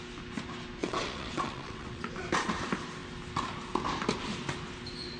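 Irregular knocks and taps on a tennis court: players' footsteps and tennis ball impacts, unevenly spaced, the sharpest about midway and near the end.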